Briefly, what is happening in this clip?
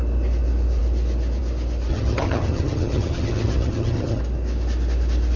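Soft rubbing and handling sounds of hands on raw chicken tenders and a plastic tub of seasoned flour.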